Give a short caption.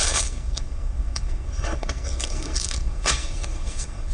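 Double-sided tape being pulled off its roll.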